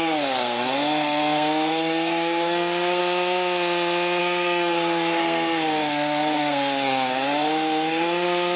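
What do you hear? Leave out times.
Stihl MS250 two-stroke chainsaw cutting hard pin oak at high revs, its engine note rising and falling as the chain bites.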